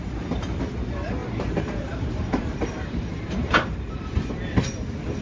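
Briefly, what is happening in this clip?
Railroad car rolling along the track, heard from its open end platform: a steady low rumble with clicks and knocks from the wheels.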